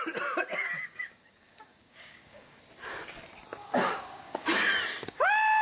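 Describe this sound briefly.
People calling out and laughing.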